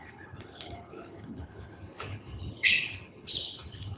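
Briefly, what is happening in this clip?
House sparrows chirping.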